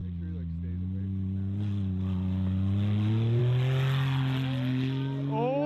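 Lifted Smart Car's small engine revving hard under throttle, its pitch climbing slowly and then holding as it gets louder. A hiss of snow thrown up by the spinning tyres builds through the middle. Voices start near the end.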